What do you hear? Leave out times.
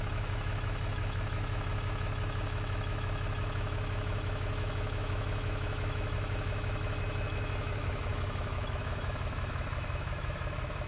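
Scania DC07 diesel engine of a Fencer F1 bus idling steadily, heard up close at the open rear engine bay.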